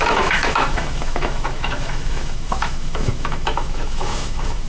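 Light clicks and taps of hands handling cables and plastic connectors inside an open desktop computer case, with a small cluster of clicks in the first second and then scattered faint ticks.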